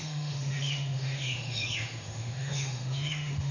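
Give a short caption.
Birds calling in the background.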